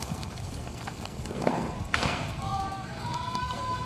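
Footsteps of sandals and small dogs' paws pattering on concrete, with one sharp click about two seconds in from a dog-training clicker. A faint distant voice calls out on a held pitch near the end.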